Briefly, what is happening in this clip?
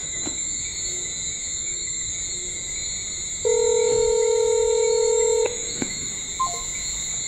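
Phone ringback tone from an outgoing call.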